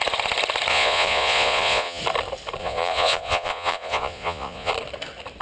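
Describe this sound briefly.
KWA SR5 airsoft rifle firing in bursts of rapid shots, on and off.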